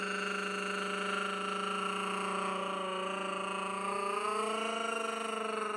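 A man's voice holding one long, steady drawn-out vocal note, sagging a little in pitch near the end.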